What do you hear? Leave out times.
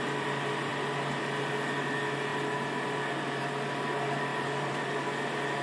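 Countertop blender motor running steadily at full speed, puréeing spinach, oats and water into a batter.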